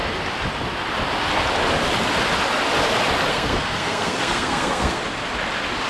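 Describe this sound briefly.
Whitewater rapids rushing and splashing around a canoe as it runs through standing waves, with wind buffeting the microphone.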